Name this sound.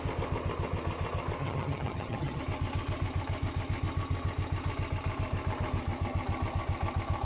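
motorcycle engine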